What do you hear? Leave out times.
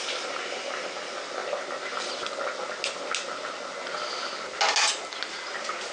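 Utensils tapping and clinking against ceramic bowls and cookware in several separate short clusters, as toppings are placed into bowls of bibimbap.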